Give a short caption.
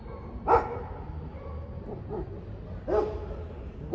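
A pack of stray dogs barking in scattered single barks.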